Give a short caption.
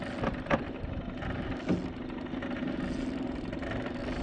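The motor of a small aluminium fishing boat running steadily, a continuous hum, with a few sharp knocks.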